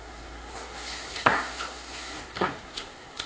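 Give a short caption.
Chopsticks and tableware clinking against bowls and the hot pot: a few scattered sharp clicks.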